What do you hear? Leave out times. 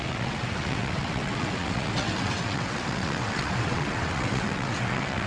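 Ocean surf breaking on a sandy beach: a steady wash of noise that swells and eases slowly, with wind rumbling on the microphone.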